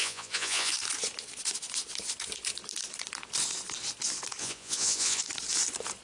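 Foil wrapper of a Dragon Ball Z CCG booster pack being torn open and crinkled in the hands: a rapid, irregular run of crackles and rustles that pauses briefly near the end.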